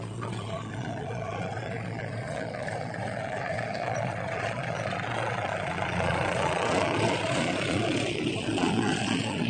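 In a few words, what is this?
diesel engine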